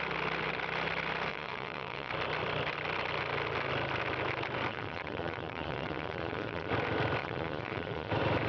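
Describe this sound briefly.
Dirt-bike engine running steadily under way on a rough track, its pitch rising and falling as the throttle opens and closes.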